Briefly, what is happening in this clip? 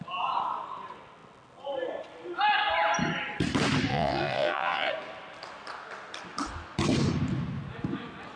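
Dodgeballs being thrown and hitting the hardwood gym floor and players, several sharp smacks that ring on in the hall.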